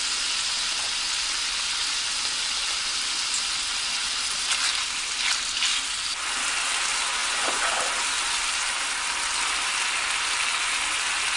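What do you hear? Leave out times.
Diced chicken breast sizzling steadily in hot oil in a nonstick skillet, in the first stage of frying while still raw, with a few short scrapes of a spatula stirring the pieces.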